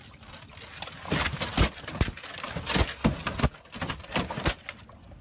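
A quick, irregular run of loud knocks and thumps lasting about three and a half seconds, over a noisy background.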